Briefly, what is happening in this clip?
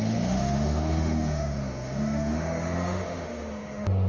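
Fiat Abarth 500's small two-cylinder engine revving up and down several times as the car pulls away.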